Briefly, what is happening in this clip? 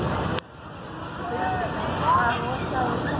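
Fairground ambience: a steady hum of ride machinery with a constant low tone, under distant chatter of voices.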